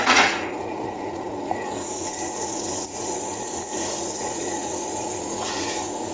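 Rice filling and chopped herbs sizzling in a frying pan while being stirred with a wooden spatula. A brief loud rush at the start, then a steady high sizzle.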